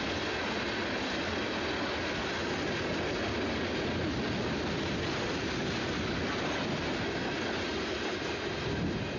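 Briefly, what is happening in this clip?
Freight train of tank cars rolling past close by.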